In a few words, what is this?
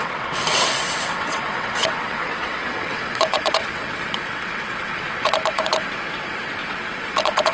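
chainsaw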